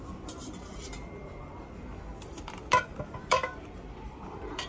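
A metal utensil scraping food off a plate and clinking against plates and dishes, with two sharp clinks about half a second apart midway and a few lighter taps.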